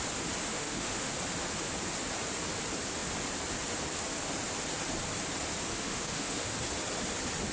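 Muddy flash-flood water rushing down a street in a steady, unbroken rush.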